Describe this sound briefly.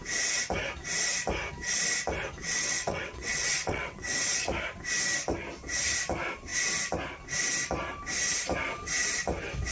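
A 14-inch Belbal latex balloon being blown up by mouth.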